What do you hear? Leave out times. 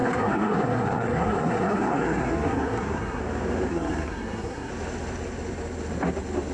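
Steady road and engine noise from a Chevrolet Suburban flat-towing a Jeep Wrangler on a tow bar, heard at the rear hitch.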